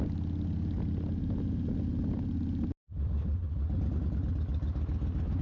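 Yamaha XV1600 Road Star's air-cooled V-twin running under way, heard up close from on board the bike: a loud, steady low rumble. It drops out for a split second about two and a half seconds in, then carries on.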